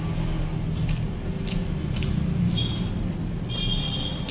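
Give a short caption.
Close-miked hand-eating: wet chewing and mouth clicks, with fingers squishing rice and curry together on a steel plate. Many small scattered clicks and ticks.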